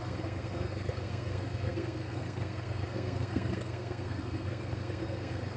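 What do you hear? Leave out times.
Small electric fan running with a steady hum, blowing air through a car heater core cooled by spring water in a homemade styrofoam cooler box.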